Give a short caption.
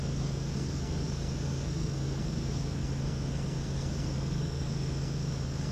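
Helicopter in flight: a loud, unchanging drone of engine and rotor, with a strong low hum and a fainter high whine over a wash of noise.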